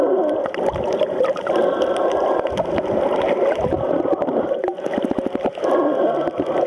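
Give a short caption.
Muffled underwater water noise picked up by a waterproof camera's sealed microphone: a steady gurgling with scattered clicks throughout.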